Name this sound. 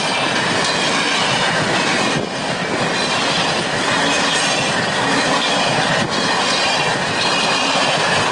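freight train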